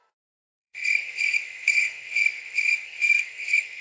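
A cricket-like chirping: a high steady trill that swells about two to three times a second, starting suddenly out of dead silence about a second in.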